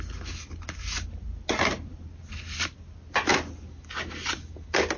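Yu-Gi-Oh! trading cards being handled and set down while they are sorted: a string of short, faint papery rustles and scrapes of card stock, roughly one every half second to second.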